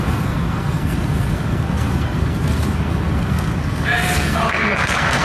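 Steady low rumble of room noise on turf, with faint voices just before the end and a short hiss-like scuff near the end.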